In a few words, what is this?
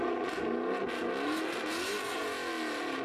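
car exhaust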